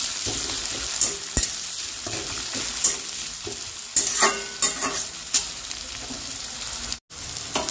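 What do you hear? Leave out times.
Chopped onion sizzling in hot oil with nigella seeds in an aluminium kadai.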